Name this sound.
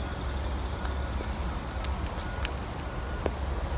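insect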